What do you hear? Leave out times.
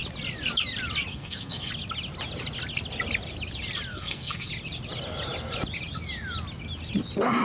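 Young chickens peeping: many short, falling chirps overlapping continuously.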